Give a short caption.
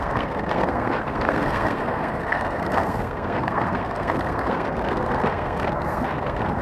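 Trek 4900 mountain bike rolling fast over a gravel forest road: a steady rush of tyre-on-gravel noise with constant small clicks and rattles, and an occasional sharper knock from stones and bumps.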